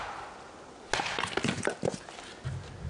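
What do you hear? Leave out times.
A hatchet splitting a log of firewood on a wooden chopping block.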